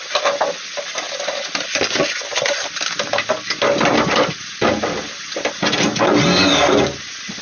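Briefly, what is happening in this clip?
A large flexible plastic glazing sheet being handled and fitted into a metal door's window frame.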